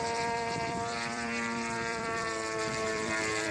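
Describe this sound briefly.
Engine and propeller of a large radio-controlled Yak 54 model aerobatic plane with a 120 cc engine, running hard in flight.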